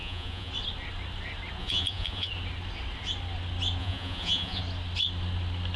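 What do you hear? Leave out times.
Small birds chirping in short, sharp calls scattered through, over a steady low hum.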